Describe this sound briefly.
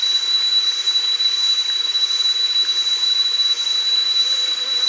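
Forest insects calling.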